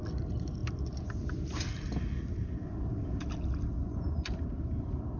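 Low, uneven rumble of wind on the microphone, with a few light clicks and a brief splash of water about one and a half seconds in.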